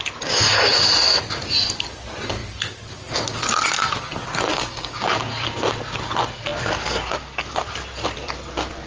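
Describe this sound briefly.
Close-miked crunching bites and chewing of raw papaya leaf stalks.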